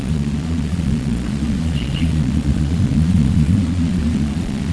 大富村, Guangfu Township - Small village
Birdsong, Traffic Sound, Next to farmland, The sound of distant aircraft, Small village
Zoom H2n MS+ XY
Hualien County, Taiwan, 8 October 2014, 15:29